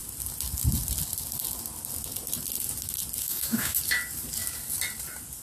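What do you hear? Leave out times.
Small fire of dry twigs and brushwood crackling, with irregular sharp snaps and pops.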